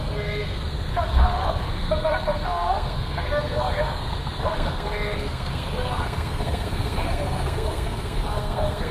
Xinying Rd., Magong City - The entrance to the market
The entrance to the market, the fish market
22 October 2014, 06:22